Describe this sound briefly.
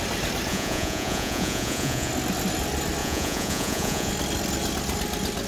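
12 HP Field Marshall Lister-type single-cylinder diesel engine running steadily at a low, even beat.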